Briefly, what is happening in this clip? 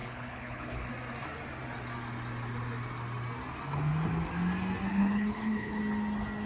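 Rear-loader garbage truck's engine idling.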